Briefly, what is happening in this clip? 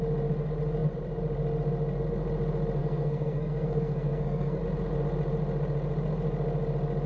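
New Holland T6.155 tractor's six-cylinder 6.7-litre FPT diesel engine running steadily while the tractor is driven slowly.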